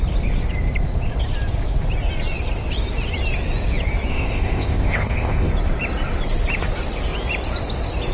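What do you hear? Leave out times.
Small songbirds singing in an overlapping chorus, many short chirping and trilling songs throughout, over a steady low rumble of wind noise on the microphone.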